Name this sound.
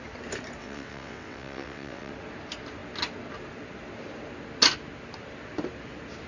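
hand tools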